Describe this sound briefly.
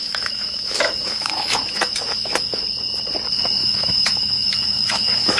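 Night insects trilling steadily in two high, unbroken tones, under close-up chewing and crunching of lettuce-wrapped bulgogi.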